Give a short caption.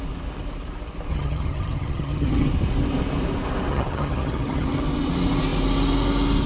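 Diesel engine of a 2013 MAN 18.460 tractor unit pulling away, rising and falling in pitch as the truck drives off, turns and comes back.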